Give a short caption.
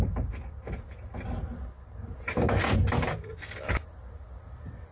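Metal hardware and tools clinking and rattling in irregular knocks and clatters as a rotary steering helm is worked into place behind a boat's dash.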